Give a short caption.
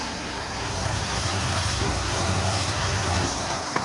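Water splashing in the fountain basins from several jets: a steady, even hiss.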